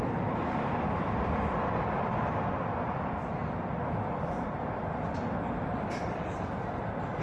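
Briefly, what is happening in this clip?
Montréal Metro Azur (MPM-10) car running on rubber tyres, heard from inside the car: a steady rolling and running noise.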